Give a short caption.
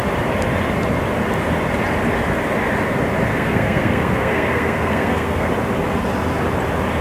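Jet airliner engines running steadily as a twin-engine widebody moves along the runway, a continuous noise with a low hum underneath.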